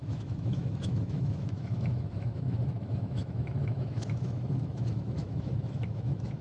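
Car driving slowly, heard from inside the cabin: a steady low rumble of engine and tyres.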